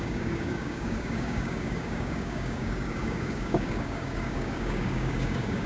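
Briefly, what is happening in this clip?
Steady mechanical hum inside a Linden Comansa tower crane's operator cab.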